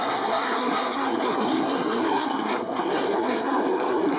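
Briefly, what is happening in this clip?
Eurofighter Typhoon fighter jet's engines roaring loudly and continuously during a display.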